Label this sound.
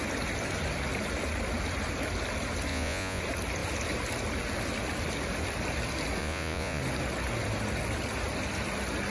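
stream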